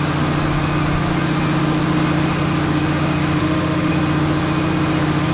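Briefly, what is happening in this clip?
Steady low drone of idling diesel machinery with a constant hum.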